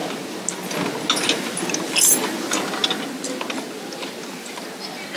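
An audience sitting down and settling in their seats: scattered clicks and knocks of seats and chairs over a steady rustle and shuffle of people.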